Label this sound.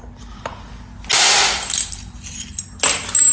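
flint knapping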